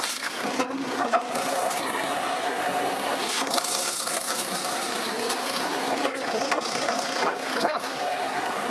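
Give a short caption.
Eastonmade commercial log splitter forcing northern red oak rounds through its box wedge, the wood cracking and splintering apart.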